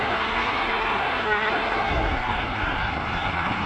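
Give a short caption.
Class 150 Sprinter diesel multiple unit's underfloor Cummins diesel engines running as the train pulls out and draws nearer.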